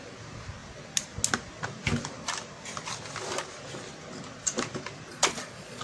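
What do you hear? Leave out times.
Irregular light clicks and taps from a CRT TV's main circuit board being handled and multimeter test probes touching its parts while they are checked for shorts.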